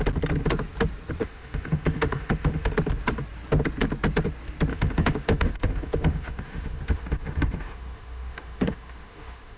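Typing on a computer keyboard: a quick, uneven run of keystrokes that stops about eight seconds in, followed by a single click near the end, over a low steady hum.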